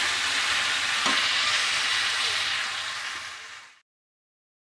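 Spiced chicken and potatoes sizzling in oil in a kadai while being stirred with a metal spatula, with a sharp spatula click about a second in. This is the bhuna stage, the masala being fried until the oil separates. The sizzle fades and cuts off abruptly about four seconds in.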